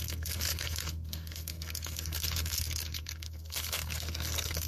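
A crinkly white mooncake wrapper crumpled and torn by hand, a dense run of irregular crackles throughout, over a steady low hum.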